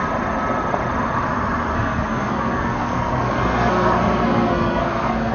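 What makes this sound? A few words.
traffic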